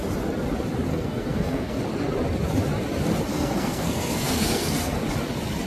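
Surf washing against rock jetty boulders, with wind buffeting the microphone as a steady low rumble. A brief hiss of splashing water comes about four and a half seconds in.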